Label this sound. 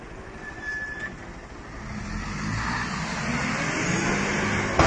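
truck engine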